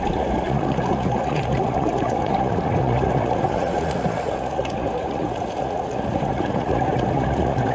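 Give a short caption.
Underwater water noise around a scuba diver.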